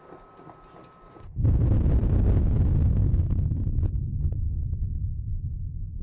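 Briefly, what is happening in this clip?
Repeated long bursts of rapid machine-gun fire with a heavy low rumble.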